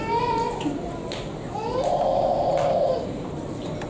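A baby in the congregation fussing: two drawn-out, wavering cries, a higher thinner one at the start and a lower, louder one about two seconds in.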